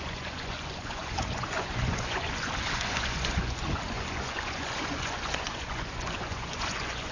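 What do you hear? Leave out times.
Small Black Sea waves lapping and splashing gently against a rocky shore, a faint steady wash with little trickles and splashes.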